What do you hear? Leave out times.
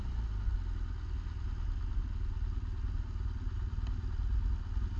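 BMW GS Adventure motorcycle engine running at low speed as the bike is ridden slowly, a steady low engine sound.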